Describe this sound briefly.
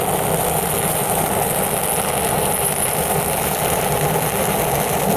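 Stick (SMAW) welding arc of a 1/8-inch E6010 electrode at about 85 amps, running a combined hot-and-fill pass uphill around a pipe joint. The arc noise is steady and unbroken throughout.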